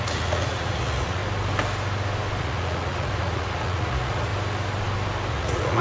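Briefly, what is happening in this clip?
Steady low electrical hum.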